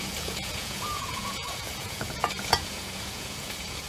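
Marinated beef sizzling on the hot dome of a mookata grill, a steady hiss, with a few sharp clicks of chopsticks against the metal grill a little past the middle.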